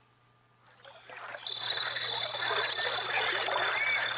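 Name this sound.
frogs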